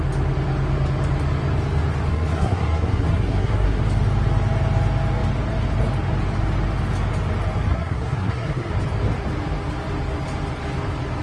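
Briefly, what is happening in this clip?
Scania DC9 five-cylinder diesel engine of a city bus running steadily as the bus drives along, heard from inside the passenger cabin, with road noise.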